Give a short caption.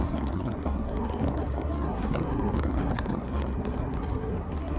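Wind rumbling on an action camera's microphone during a road-bike descent, with the hiss of tyres on asphalt and scattered short knocks as the bike and camera go over bumps in the road.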